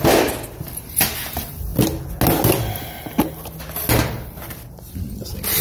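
Footsteps and handling knocks on a concrete floor: about seven irregular sharp knocks and clicks, a few loud, in a small hard-walled room.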